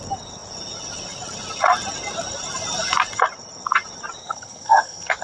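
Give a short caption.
A distant street carnival procession.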